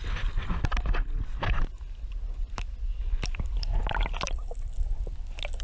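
Water sloshing and gurgling, heard from just below the surface, over a steady low rumble, with scattered sharp clicks and knocks.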